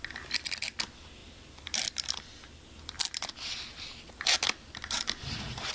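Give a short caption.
Paper and stationery being handled on a desk: sheets rustling and being pressed down.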